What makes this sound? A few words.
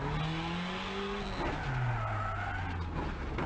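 car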